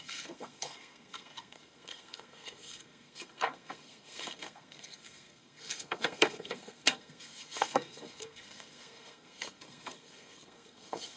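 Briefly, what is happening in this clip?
Sheets of paper rustling and sliding against each other as a stack of tea-dyed papers and book pages is handled, flipped through and rearranged by hand. The rustles come irregularly.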